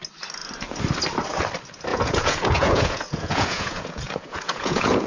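Irregular rustles and knocks of an ice angler's clothing and gear as he moves and reaches down to the hole to handle the line while fighting a fish.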